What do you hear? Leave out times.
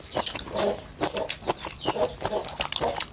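Spoons clinking against small porcelain bowls during eating, with chickens clucking in short calls a few times in the background.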